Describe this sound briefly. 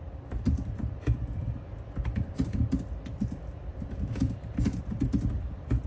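Typing on a compact keyboard with round keycaps: an irregular run of key clicks.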